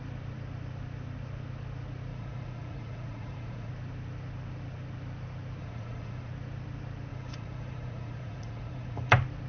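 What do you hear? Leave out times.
A steady low hum that does not change.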